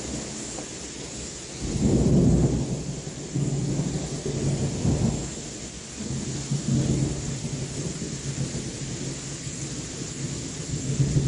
Soundscapes > Nature
STORM-Samsung Galaxy Smartphone, CU Thunderstorm, Lightning, Light to Heavy Rain Nicholas Judy TDC
Thunderstorm and lightning with light to heavy rain.
heavy, lightning, Phone-recording, rain, thunder, thunderstorm